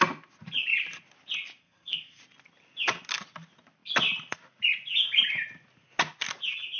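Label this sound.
chisel chopping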